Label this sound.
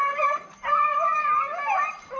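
dog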